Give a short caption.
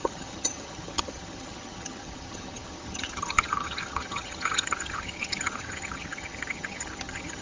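Liquid being poured in a thin, fluttering stream.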